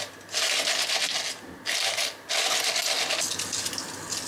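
Chopsticks pushing raw cabbage leaves down in a stainless steel pot: crisp rustling and crunching of the leaves in three bursts, with a sharp click about two seconds in.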